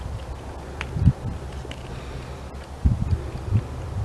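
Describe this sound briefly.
Horse loping on soft arena sand, its hooves landing in dull, uneven thuds.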